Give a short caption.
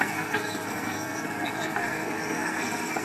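Caterpillar D9R crawler bulldozer's diesel engine running steadily as the machine works its way along a slope.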